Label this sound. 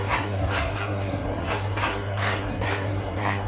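dog brush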